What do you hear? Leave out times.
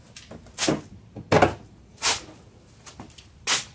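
A pry tool working at the edge of a plastic car door trim panel: about five short, sharp plastic clicks and knocks, irregularly spaced.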